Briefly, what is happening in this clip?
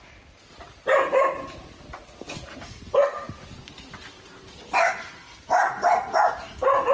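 Dogs barking.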